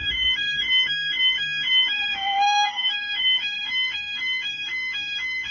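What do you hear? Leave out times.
Level crossing audible warning alarm sounding, a steady repeating two-tone warble that warns a train is approaching and the road is closing.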